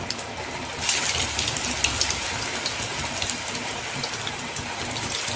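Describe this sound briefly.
Minced-mutton balls deep-frying in hot groundnut oil in a kadai: a steady bubbling sizzle with scattered crackles and pops.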